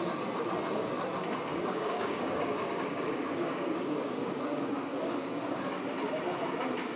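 Steady hubbub of a busy exhibition hall: many indistinct voices blending into a constant background murmur.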